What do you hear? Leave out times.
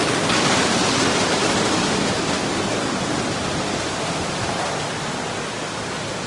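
Ryko SoftGloss Maxx 5 soft-touch automatic car wash running: a steady rushing hiss of water spray and spinning cloth brushes scrubbing a foam-covered vehicle.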